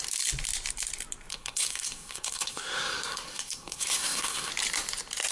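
A trading card pack's wrapper being torn open and crinkled by hand: a faint, irregular run of crackles and rustles.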